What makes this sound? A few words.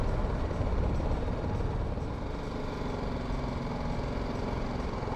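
motorcycle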